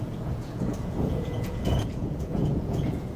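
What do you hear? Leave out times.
Inside a Class 720 electric multiple unit on the move: a steady low rumble of wheels running on the track, with occasional faint clicks over the rails.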